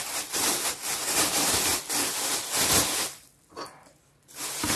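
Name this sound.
plastic bag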